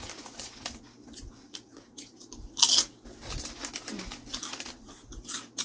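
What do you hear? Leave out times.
Close-miked eating: chewing with many sharp, crunchy clicks and crackles scattered irregularly throughout.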